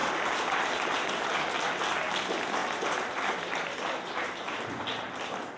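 Applause from many people clapping together, thinning out near the end.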